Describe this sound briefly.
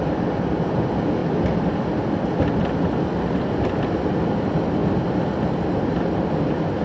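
Steady road and engine noise inside a moving vehicle's cab, tyres running on a wet, slushy road.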